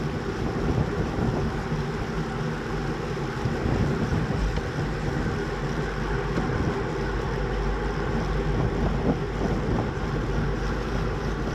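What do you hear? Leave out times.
Steady rush of wind and road noise on a road bike's camera at 40 to 50 km/h in a racing bunch.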